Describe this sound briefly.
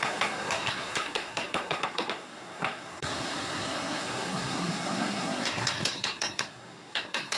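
Rapid hammer taps on wood, seating a tenon into its mortise in a wooden chair frame. There are two runs of sharp taps.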